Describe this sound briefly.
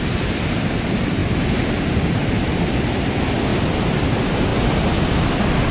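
Heavy ocean surf breaking on a beach: a steady, unbroken rush of noise.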